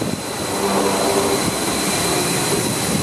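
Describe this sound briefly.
NSB Type 75 (Stadler FLIRT) electric multiple unit moving past close by at low speed, a steady running noise of motors and wheels on rail.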